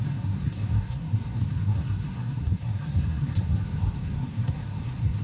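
A papaya being peeled by hand with a blade: about six short, light scraping clicks of the blade on the fruit. Under them runs a steady low rumble.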